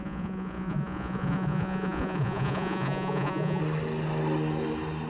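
Turbodiesel pickup's 6.7 L Cummins engine, fitted with an S467.7 Turbonator VGT turbo, pulling hard down a drag strip at full throttle. The pitch climbs and drops back at gear shifts about half a second in and again about two seconds in, then holds steady.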